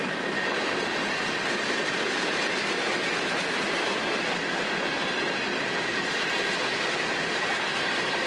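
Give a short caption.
Freight cars of a long FEC freight train rolling past: a steady, continuous noise of steel wheels on rail, with a faint high wheel squeal running through it.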